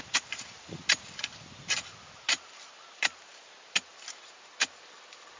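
A wooden digging stick jabbed into soil again and again, each stroke a sharp crunching strike, about eight of them at a steady pace of a little more than one a second. The dig is to free a buried wild tuber. A brief rustle of hands in loose earth is heard at the very start.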